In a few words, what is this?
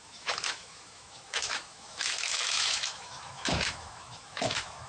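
mallet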